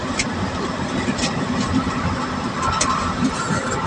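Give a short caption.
Vehicle driving noise: a steady rumble of engine, tyres and wind, with a scattering of short clicks.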